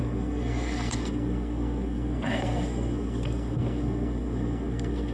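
Handling sounds of a bow release aid hooked on a string D loop and pulled: two short rustles and a few small clicks. A steady low hum with a regular low pulsing runs under it.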